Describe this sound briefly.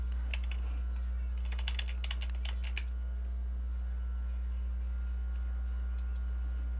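Light clicks from a computer keyboard and mouse while drawing in a paint program.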